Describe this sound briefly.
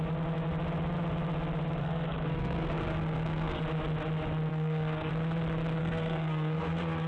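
Blade 350 QX quadcopter's four brushless motors and propellers whining steadily in flight, heard very close and loud from the camera mounted on the craft.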